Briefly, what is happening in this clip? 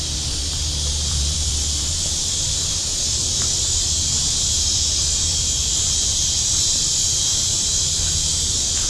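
Steady high-pitched insect chorus buzzing without a break.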